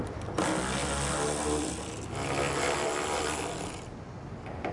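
Cordless electric ratchet with a 5/16 socket running for about three and a half seconds, backing out the tail light mounting bolts on a Ford F-150's bed side.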